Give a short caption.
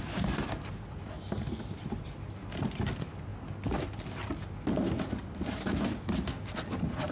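Cardboard boxes being handled, pulled open and flattened on a concrete floor: an irregular run of knocks, scrapes and flaps of cardboard.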